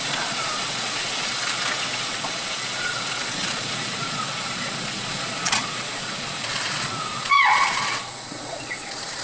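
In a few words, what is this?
deer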